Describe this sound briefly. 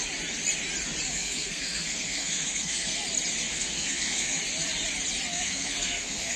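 Railway platform ambience: a steady high-pitched hiss with faint chatter of waiting passengers.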